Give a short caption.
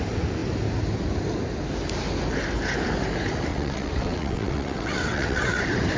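Ocean surf washing and breaking against the rocks below, with wind buffeting the microphone.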